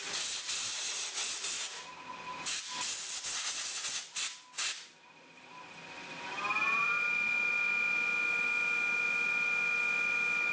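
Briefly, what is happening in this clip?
CNC lathe whining steadily while machining a plastic part, broken by two stretches of hissing noise bursts.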